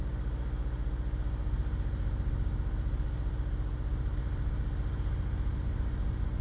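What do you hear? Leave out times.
Car engine idling steadily: an even, low hum that holds one pitch and does not change.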